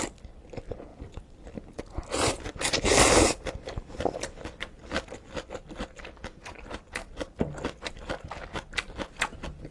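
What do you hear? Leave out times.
Close-miked eating of ramen noodles and cabbage kimchi: steady chewing with crunchy, wet bites throughout.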